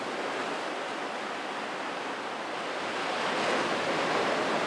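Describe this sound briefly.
Small waves breaking and washing up a sandy beach.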